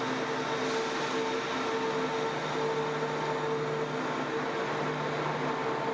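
Diesel multiple unit's underfloor engines running with a steady, even drone.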